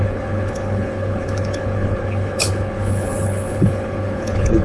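Scattered computer mouse clicks, a few single clicks and then a quick cluster near the end, over a low steady hum.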